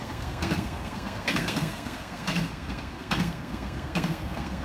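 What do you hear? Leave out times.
Intermodal freight train rolling past, flatcars loaded with highway trailers: a steady rumble with rhythmic clickety-clack as the wheels pass over the rail joints.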